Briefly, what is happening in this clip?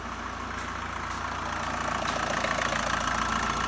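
Opel Astra H's Z17DTH 1.7 CDTI four-cylinder turbodiesel running.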